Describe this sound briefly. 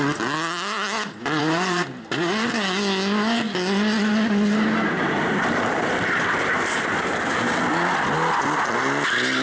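Rally car engines revving hard, pitch climbing and dropping quickly through gear changes and lifts.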